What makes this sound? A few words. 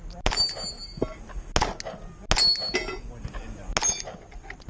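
pistol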